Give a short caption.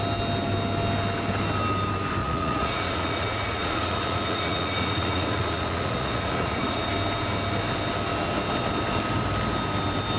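Steady cabin noise of a CH-53K King Stallion heavy-lift helicopter in flight: rotor and turbine rumble with a high gearbox whine held on a few steady pitches. The mix of tones changes abruptly a few times.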